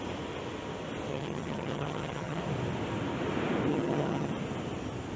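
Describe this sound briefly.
Jet engine noise from a departing Airbus A380 with Rolls-Royce Trent 900 engines.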